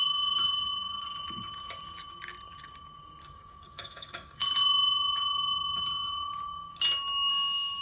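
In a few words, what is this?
service bell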